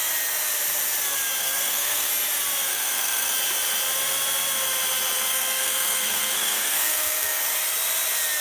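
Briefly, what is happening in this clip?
Makita UC4051A electric chainsaw (14.5-amp motor, 16-inch bar) running steadily through a cross-cut in a large frozen birch log; the motor's whine wavers in pitch as the load changes.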